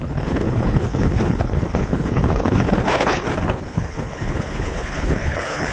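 Heavy wind buffeting the camera microphone in the propeller wash of a small single-engine jump plane running on the ground, with a brighter hissing gust about three seconds in.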